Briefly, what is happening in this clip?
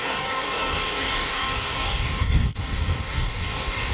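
Electric blender motor running steadily, its pitch changing abruptly a few times.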